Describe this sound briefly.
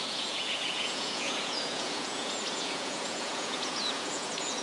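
Outdoor forest ambience.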